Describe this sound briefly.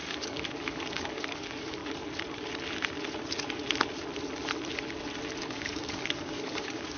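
Dog scooter rolling fast over a dirt trail covered in fallen leaves: a steady rolling noise from the tyres, with scattered sharp ticks and clicks from the rig and the ground.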